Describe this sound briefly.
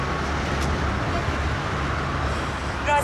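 Steady low rumble of road and engine noise inside a moving car's cabin.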